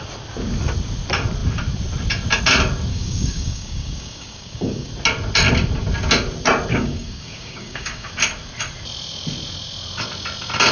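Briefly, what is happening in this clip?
Scattered metallic clicks and knocks as bolts and brackets are fitted to a hay feeder's red steel frame and sheet-metal panels.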